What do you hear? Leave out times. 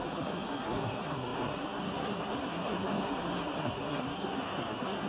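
Waterfall cascading over boulders.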